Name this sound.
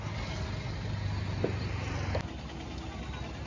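traffic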